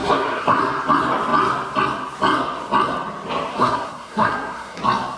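Pigs in a sty calling, with short, loud calls coming about twice a second.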